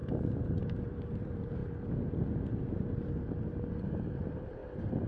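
Onewheel GT rolling over pavement: a steady rush of wind on the microphone and tyre rumble, with a steady whine from the board's hub motor that fades out near the end.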